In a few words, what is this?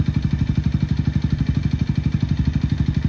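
motorcycle engine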